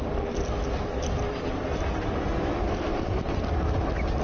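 Wind rumbling on the microphone while riding an e-bike, over steady road and tyre noise, with a couple of faint high ticks in the first second and a half.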